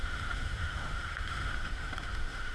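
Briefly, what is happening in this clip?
Wind rumbling on the microphone of a skier's moving camera while skiing down a piste, with a steady faint high whistle over it and a few small ticks.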